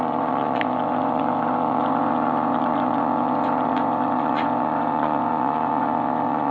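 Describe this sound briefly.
Krups automatic espresso machine brewing: its pump cuts in suddenly and keeps up a steady buzzing hum as coffee streams from the twin spouts.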